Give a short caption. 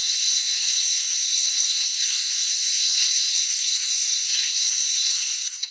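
Electric hand mixer running steadily with its beaters in a pot of liquid jelly, whipping it frothy.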